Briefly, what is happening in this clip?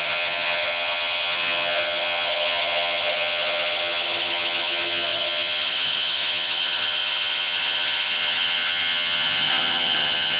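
Circular saw cutting through a solid-wood butcher-block slab, running steadily under load with a continuous whine. It is fitted with a dull general-purpose blade rather than a finishing blade and is being fed slowly.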